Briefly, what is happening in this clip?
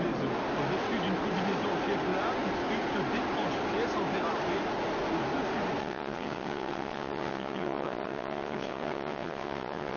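Bank of propane glass-forming burners, each rated 90 kW, running flat out.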